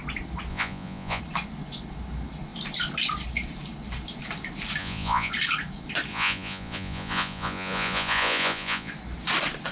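Water sloshing and dripping in a small plastic tub as a rolled-up, water-activated casting sock is dunked and worked in it, in irregular small splashes with a few louder ones.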